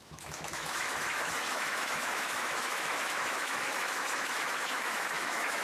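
Audience applauding; the clapping swells up over about the first second and then holds steady.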